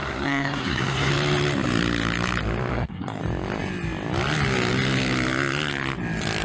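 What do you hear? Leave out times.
Dirt bike engines revving up and down through the gears as motocross bikes race round the track, several pitches overlapping and rising and falling.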